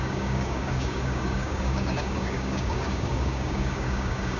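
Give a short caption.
Cockpit sound of a Bombardier Dash-8 Q400: its Pratt & Whitney PW150A turboprop engines and propellers running steadily at low power on the ground. It is an even drone with several fixed low hum tones over a rumble.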